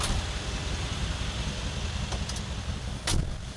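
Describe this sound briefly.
Mercedes G63 AMG's twin-turbo V8 idling with a steady low hum while its heavy doors are worked.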